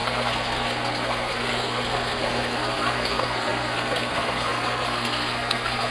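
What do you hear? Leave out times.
Aquarium air pumps humming steadily under the bubbling of air diffusers and the splash of filter water.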